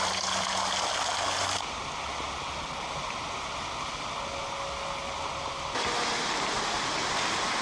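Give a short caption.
Waterfall of thaw meltwater pouring off a sandstone overhang into a shallow stream: a loud, steady rush of falling water.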